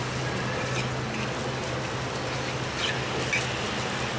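Steady background noise of a market food stall with a continuous low hum and a few faint clicks.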